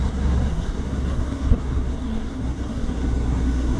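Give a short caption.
BMW R 1250 GS HP's boxer-twin engine running under way, heard from the bike itself, over wind noise.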